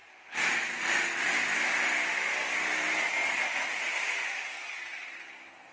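An electric power tool used for termite drilling-and-injection treatment runs loudly, starting abruptly about half a second in and fading away near the end.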